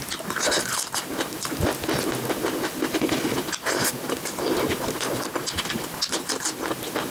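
Close-miked eating sounds sped up to triple speed: a rapid run of smacking and chewing clicks as a mouthful of basmati rice and mutton curry is mixed by hand and eaten.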